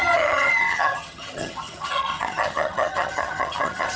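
Chickens: a rooster's crow ends about a second in, followed by a run of short clucks.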